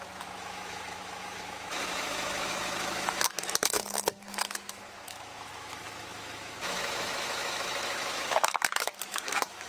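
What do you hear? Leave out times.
A car's engine running at idle as its tyre rolls over plastic toys.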